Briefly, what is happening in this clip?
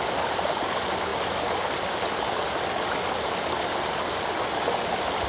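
A shallow brook babbling over rocks and gravel: an even, unbroken rush of water.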